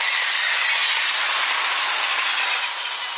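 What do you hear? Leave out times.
NS ICMm electric intercity train passing a level crossing at speed.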